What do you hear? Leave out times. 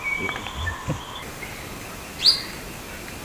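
Forest birds calling.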